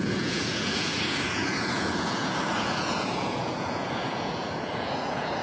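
Radio-controlled Futura model jet's engine running on its takeoff and climb-out: a loud, rushing whine that sweeps up and then down in pitch as the jet goes past, easing off slightly near the end.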